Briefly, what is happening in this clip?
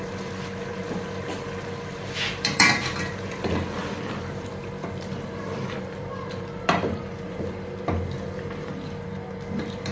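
Kitchen sounds at a gas stove: a steady hum under occasional sharp knocks and clatter of utensils against an aluminium pot.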